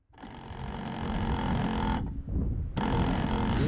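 FPV quadcopter's brushless motors and propellers spinning up in two throttle bursts, a hissing whine with a tone that rises in pitch near the end.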